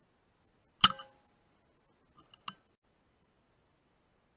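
A .22 Daystate Pulsar PCP air rifle firing once about half a second in: a single sharp shot with a brief ringing tail. A few light clicks follow near the middle.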